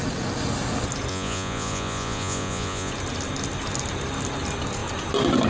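Chicken karahi simmering in a pot: a faint crackle of bubbling gravy over a steady hiss, with a short loud clatter near the end.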